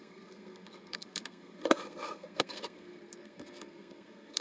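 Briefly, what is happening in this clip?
Scattered clicks and knocks of hard plastic and metal parts handled by hand as a metal screen bracket is fitted onto a FrSky Taranis X9D radio transmitter.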